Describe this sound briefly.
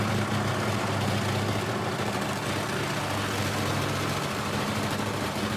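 Tractor-mounted stone crusher at work: rocks clattering and cracking in the crusher over the tractor engine.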